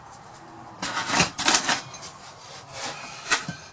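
Light clicks and clatter of kitchen utensils being handled as a kitchen knife is fetched from the knife block. The clicks come in a cluster about a second in and singly near the end.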